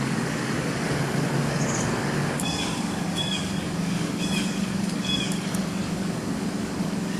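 Short high-pitched animal calls: a run of brief chirps, several in quick succession, beginning about three seconds in, over a steady outdoor background.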